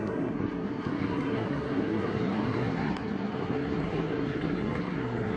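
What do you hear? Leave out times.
Diesel semi trucks (tractor-trailers) driving past one after another: engines running and tyres rolling on the road, with the sound changing as each truck gives way to the next.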